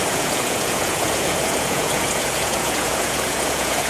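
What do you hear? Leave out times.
River water flowing, a steady even rushing hiss.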